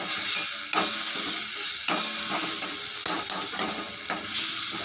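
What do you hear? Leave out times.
Cauliflower-leaf paste frying and sizzling in oil in a metal kadai, being fried down until dry, while a metal spatula stirs and scrapes it, with scattered clicks of the spatula against the pan over a steady hiss.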